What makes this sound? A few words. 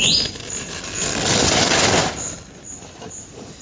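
outdoor ambience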